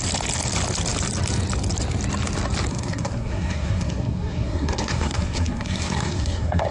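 Juice and then kernels from a can of sweet corn poured into a plastic zip-top bag of dry bait mix: liquid pouring and the bag crinkling, with scattered small clicks and taps.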